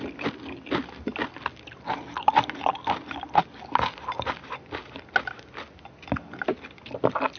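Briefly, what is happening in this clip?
Close-miked chewing and biting of raw coconut palm weevil larvae dipped in fish sauce.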